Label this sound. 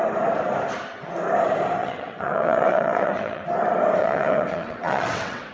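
dog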